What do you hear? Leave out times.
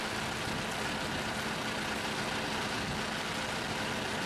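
John Deere 5125ML tractor's diesel engine idling steadily, heard close up from behind the tractor.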